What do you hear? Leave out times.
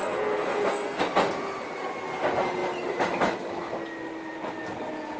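Keio 7000 series chopper-controlled electric train running, heard from inside the car. Its motor whine falls slowly in pitch as the train slows.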